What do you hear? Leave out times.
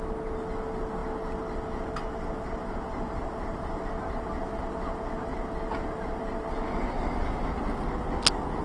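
PKP electric-hauled passenger train rolling past along the platform, growing steadily louder as the locomotive and coaches come level.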